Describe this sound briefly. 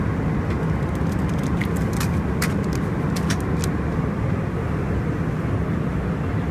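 Steady low roar of an Airbus A319's cabin in cruise, heard from a rear economy seat, with engine and airflow noise from its IAE engines. Light clicks and crinkles of a cardboard snack box and a plastic crisps bag being handled come and go.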